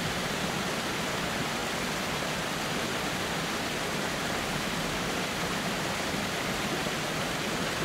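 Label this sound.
waterfall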